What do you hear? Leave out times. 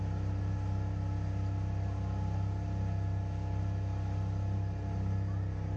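An engine running steadily: a constant low hum with steady higher tones above it, unchanging in speed and level.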